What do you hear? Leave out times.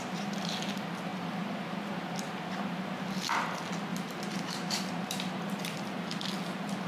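Kitchen knife cutting an onion on a wooden chopping board: a few sharp knocks of the blade on the board.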